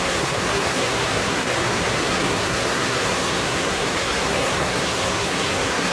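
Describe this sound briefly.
Rocky mountain stream rushing over boulders and a small waterfall.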